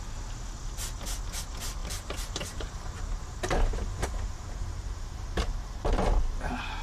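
Handling of a paper shop towel and a plastic spray bottle: a quick run of short crisp rustles or clicks, about four a second, then a dull knock and, a couple of seconds later, a pair of close knocks.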